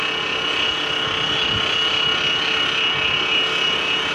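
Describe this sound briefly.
Heavy earthmoving machinery running steadily.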